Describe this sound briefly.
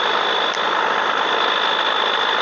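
Diesel engine of a harbour workboat running as it pushes a fishing vessel.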